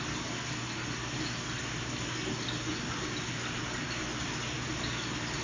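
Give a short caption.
Steady rush of aquarium filter water circulating in a large fish tank, with a low steady hum underneath.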